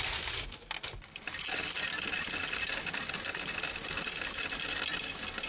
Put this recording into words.
geldzählmaschine, direktmikrophonierung, Vorgang 01, soundmap nrw - sound in public spaces - in & outdoor nearfield recordings